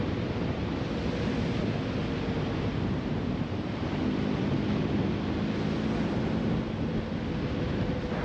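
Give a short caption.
Wind rushing on the microphone, mixed with tyre and road noise from a vehicle driving on asphalt.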